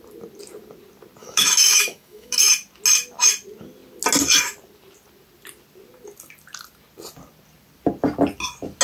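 Fork clinking and scraping against a frying pan while eating, in a run of sharp clinks between about one and a half and four and a half seconds in, with a few more near the end.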